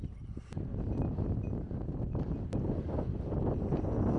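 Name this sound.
wind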